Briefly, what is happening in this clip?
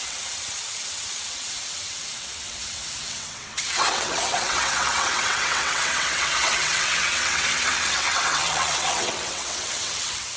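CNC plasma cutter hissing loudly as it cuts.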